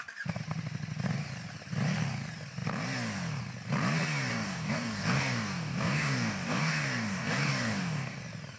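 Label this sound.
motorcycle engine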